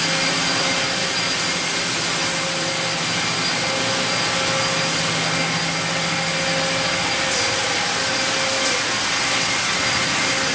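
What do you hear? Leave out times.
Industrial machinery running steadily: a constant whirring rush with several steady hum tones, like motors and pumps on a powered-up machine tool.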